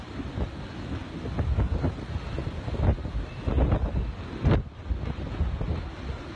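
Typhoon wind gusting hard and buffeting the microphone, over the rush of storm-surge water churning and breaking. The gusts hit in heavy swells several times.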